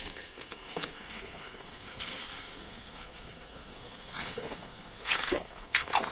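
Steady high-pitched insect chorus. A sharp knock comes just after the start, and footsteps and rustling on the muddy riverbank come near the end.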